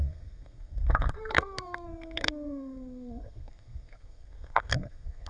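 A person's voice heard muffled through the water by a submerged microphone: one long drawn-out tone sliding down in pitch for about two seconds, starting about one and a half seconds in, over scattered clicks and gurgles of water against the camera.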